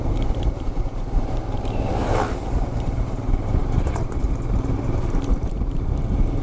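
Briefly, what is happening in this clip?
Royal Enfield Himalayan motorcycle's single-cylinder engine running steadily while riding.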